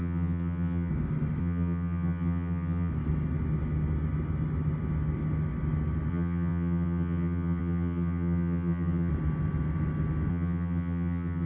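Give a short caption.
Airbus A320's turbofan engines during the climb after takeoff, heard inside the cabin over the wing: a steady deep drone with a thin, steady high whine on top.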